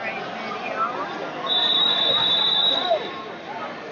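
A referee's whistle blown in one long, steady, high-pitched blast of about a second and a half, starting near the middle, over background voices and chatter.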